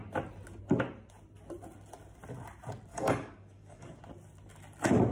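Cling film being handled over a glass bowl: a series of sharp crinkles and rustles as the film is stretched and pressed down around the rim, the loudest and longest about five seconds in.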